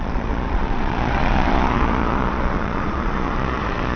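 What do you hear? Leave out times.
Road traffic noise.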